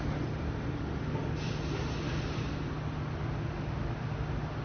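Interior running noise of a KSF CT251 metro train in a tunnel: a steady low rumble from the wheels on the track, the heavy rumble that the title puts down to flat-spotted wheels. A band of hiss rises over it about one and a half seconds in and fades about a second later.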